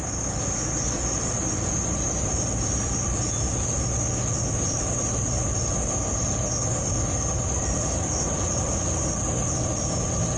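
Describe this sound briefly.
Steady high-pitched chorus of night insects, with a low rumble underneath that slowly grows louder: the diesel locomotives of an approaching freight train still in the distance.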